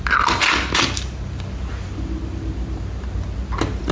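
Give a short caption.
Blue glitter shaken and tapped out of a small plastic jar onto clear slime.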